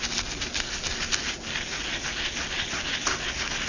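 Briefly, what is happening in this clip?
Makeup brush bristles scrubbed back and forth over the textured silicone ridges of a Real Techniques brush-cleansing palette in soapy lather: a faint, wet scratching made of quick repeated strokes.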